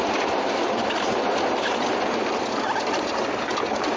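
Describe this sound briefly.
A vehicle driving over rough ground: a steady rumbling, rattling noise with faint clicks running through it.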